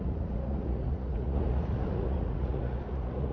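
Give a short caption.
Inline skate wheels rolling over street asphalt at speed, a steady rumble and rush.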